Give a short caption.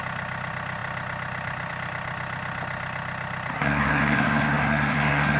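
Diesel tractor engine idling steadily.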